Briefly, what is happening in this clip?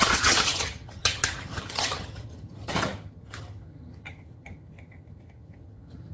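The wrapper of a small plastic toy capsule being slit with a pointed metal tool and peeled off by hand: crinkling and tearing in several bursts.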